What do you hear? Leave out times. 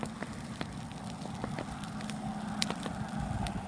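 Brush pile of dry sticks burning, with frequent sharp crackles and pops over a steady rush of flame.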